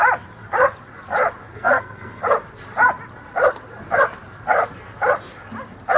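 German Shepherd giving a steady series of loud barks, about two a second, at a motionless protection helper in a bite suit: the dog is guarding the helper.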